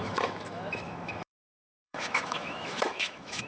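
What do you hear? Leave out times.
Tennis balls struck by rackets in a baseline rally on a hard court.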